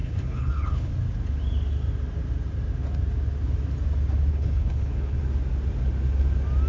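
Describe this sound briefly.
Outdoor ambience: a steady low rumble with short, high, arched chirping calls scattered through, about half a dozen of them.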